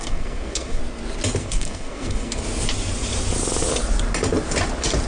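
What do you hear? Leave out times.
Handling noise as a camera is picked up and repositioned: scattered knocks and clicks with a brief rustle, over a low steady hum.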